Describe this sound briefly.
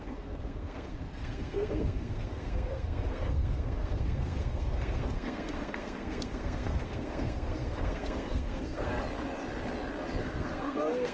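Wind buffeting the microphone while riding a mountain bike, with the uneven rumble of tyres rolling over a dirt trail.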